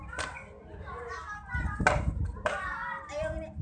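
Young children's voices, talking and calling out at play, louder from about two seconds in, over a low rumble.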